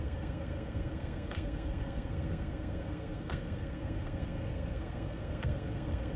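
A stack of glossy basketball trading cards being flipped through one at a time, each card moved off the stack with a light click, four clicks about two seconds apart, over a faint steady hum.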